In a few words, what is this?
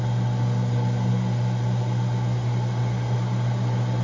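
potter's wheel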